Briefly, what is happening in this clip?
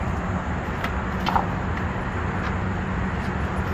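Steady low engine hum of a vehicle running, with a few short plastic knocks and clacks as corner protectors are handled and set against the load.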